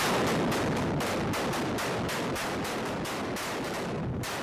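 Blasting in a gypsum mine: a rapid string of explosive charges going off one after another, about four cracks a second over a continuous rumble. The detonations stop shortly before the end and the rumble dies away.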